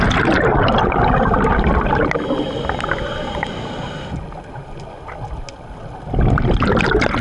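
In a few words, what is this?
scuba bubbles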